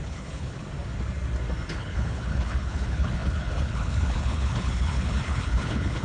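Frisco 1630 steam locomotive rolling past at low speed: a low rumble that grows louder about one and a half seconds in as the engine draws near.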